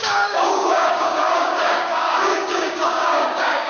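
A crowd of rugby fans shouting together in a loud, sustained group chant that swells up shortly after the start.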